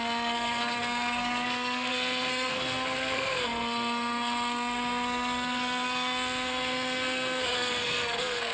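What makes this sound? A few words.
motorcycle engine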